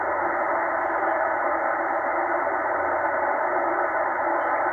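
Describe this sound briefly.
Steady hiss of shortwave static from a Tecsun H-501X receiver in lower sideband as it is tuned up through the 80-meter amateur band, with no clear station coming through.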